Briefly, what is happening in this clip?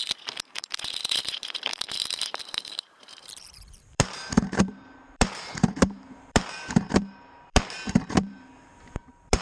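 Kel-Tec KSG pump-action 12-gauge shotgun being loaded, with a run of clicks and rattles.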